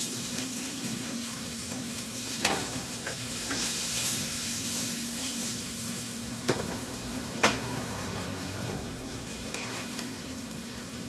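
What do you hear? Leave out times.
Sliced Spam sizzling steadily in a frying pan on a gas stove. Sharp clicks and knocks of utensils and bowls come at intervals over a steady low hum.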